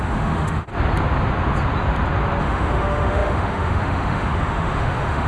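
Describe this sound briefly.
Steady wind rumble on the microphone, broken by a few sharp pops of a tennis racket striking the ball on the serve.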